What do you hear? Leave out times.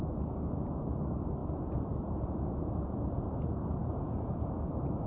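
Steady low rumble of wind on the microphone.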